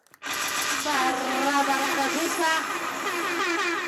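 A brief near-silent break, then from about half a second in a person's voice with drawn-out, wavering pitch glides.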